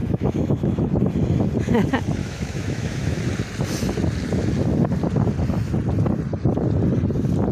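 Wind buffeting a phone's microphone outdoors, a continuous, uneven low rumble.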